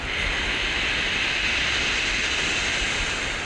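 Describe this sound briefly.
Surf breaking and washing up a steep shingle beach.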